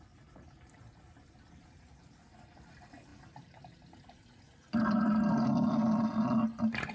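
A bathroom sink draining through a freshly repaired smooth-walled ABS drain and P-trap. Faint trickling for about five seconds, then a sudden loud pitched sucking gurgle for about two seconds as the basin empties, fading near the end: the drain is now flowing freely.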